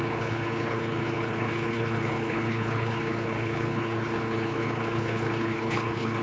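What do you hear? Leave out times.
Briggs & Stratton engine on a Craftsman walk-behind lawn mower running at a steady speed, its pitch unchanging throughout.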